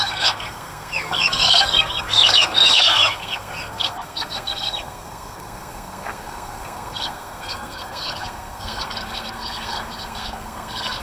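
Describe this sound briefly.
A large flock of birds calling overhead.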